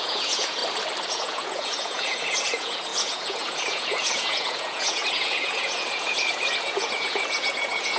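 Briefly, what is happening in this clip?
Small birds chirping and trilling, many calls overlapping, over a steady rush of flowing water.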